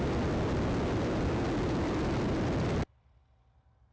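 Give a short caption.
Boeing F4B-2 replica biplane in flight: loud, steady engine and propeller noise mixed with wind rushing over the microphone.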